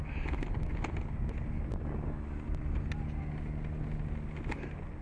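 Wind buffeting the microphone and road rumble from a moving bicycle, with frequent small clicks and rattles from the bike and mount over the pavement. A low steady hum comes in about two seconds in and fades out just before the end.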